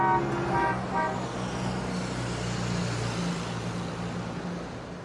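City road traffic ambience: a steady rush of passing vehicles with a couple of short car-horn toots about half a second in, fading out gradually over the last couple of seconds.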